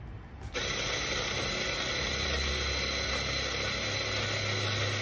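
Pronto OD electric espresso grinder running a timed grind of about five seconds: the motor and burrs start about half a second in, grind coffee at a steady pitch, and cut off abruptly as the timer runs out.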